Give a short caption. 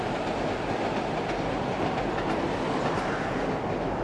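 Tobu 8000 series electric train running away along the line: a steady rumble of wheels on rail.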